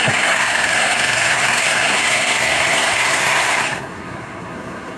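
Rice-bag sealing machine running with a steady, loud buzz for about four seconds, then stopping.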